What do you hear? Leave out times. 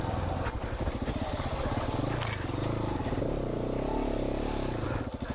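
KTM 690 Enduro R's single-cylinder four-stroke engine pulling along a rough dirt trail, its revs rising and falling with the throttle, with knocks from the bike hitting bumps.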